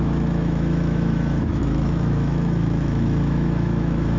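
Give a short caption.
Commercial walk-behind lawn mower's engine running steadily at cutting speed while it mows grass, heard close up from behind the handlebars.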